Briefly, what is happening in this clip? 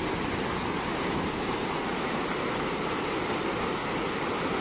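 Muddy floodwater of a rain-swollen stream rushing and churning over a low causeway, a steady loud rushing noise.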